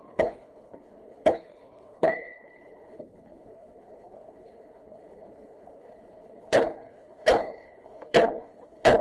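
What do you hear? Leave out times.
A string of gunshots fired at steel targets, with the ring of struck steel after several of them.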